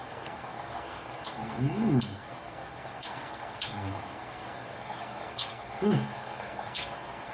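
Mouth sounds of a person eating sour kamias (bilimbi) fruit with salt: about six sharp clicks and smacks spread through, and two short hums, each rising then falling in pitch.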